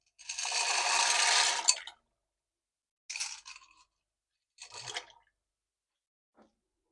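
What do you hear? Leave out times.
Dry macaroni poured into an aluminium saucepan of water.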